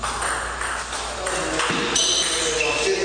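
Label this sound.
table tennis ball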